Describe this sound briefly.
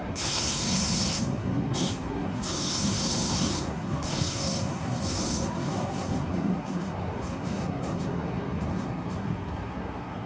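Double-deck electric suburban train arriving at the platform with a steady low rumble.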